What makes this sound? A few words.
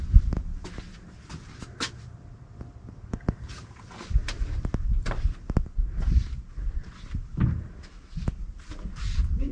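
footsteps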